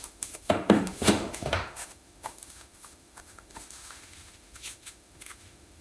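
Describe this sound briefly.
Slime being pressed and peeled out of the cells of a plastic ice cube tray by hand.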